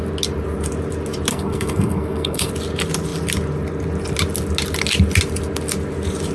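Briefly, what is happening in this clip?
Scattered small clicks, taps and scrapes of hand tools and parts being handled during repair work on a smartphone, over a steady low hum.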